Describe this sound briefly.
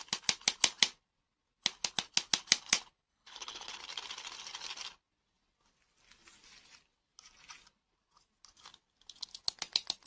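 Rapid tapping and scratching on plastic-wrapped lollipop balls in short bursts.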